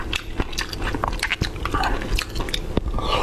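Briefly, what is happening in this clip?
Close-up eating sounds of spicy beef bone marrow: wet chewing and slurping of soft marrow and tendon, with a metal spoon scraping and clinking against the bone and the ceramic bowl.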